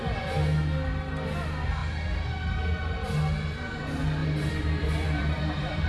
Daren St., Tamsui Dist., New Taipei City - walking in the Street
Traditional temple festivals, Firecrackers
New Taipei City, Taiwan